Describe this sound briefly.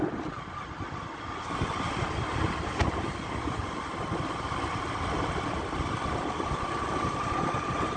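Road and wind noise from a moving vehicle in light traffic, with wind buffeting the microphone.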